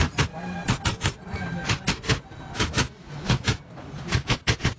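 A rapid series of sharp knocks, coming in irregular clusters of two or three, about three to four a second.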